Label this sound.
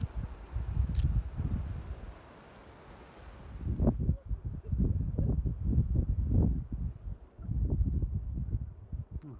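wind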